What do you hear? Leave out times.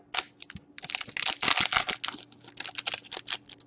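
Foil wrapper of an Upper Deck Artifacts hockey card pack crinkling and tearing open as the cards are pulled out.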